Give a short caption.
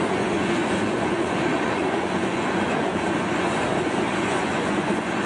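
A train of loaded tank cars rolling steadily past at close range, its wheels rumbling and clacking on the rails without a break.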